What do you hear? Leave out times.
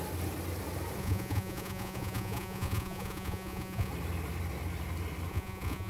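Syan 998 combine harvester running under load while cutting wheat: a loud, steady drone of the engine and machinery.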